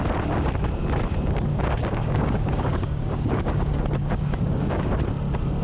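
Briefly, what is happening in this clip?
Small motorcycle engine running at a steady cruise, with heavy wind buffeting on the microphone.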